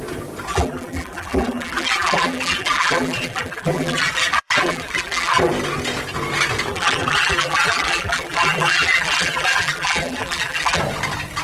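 Shaman's frame drum beaten at an uneven pace, with metallic clinking and jingling throughout. The sound drops out for a moment about four and a half seconds in.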